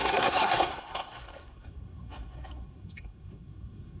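Ice rattling in a plastic cup of iced coffee as a straw stirs the drink. The rattle is dense for about the first second and a half, then thins to a few faint clicks.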